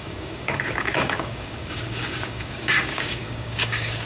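Handling during a phone unboxing: a few light clicks and taps with faint rustling. They come in a short cluster about a second in, then once near three seconds and once near four seconds.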